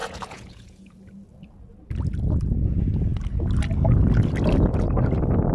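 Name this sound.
wind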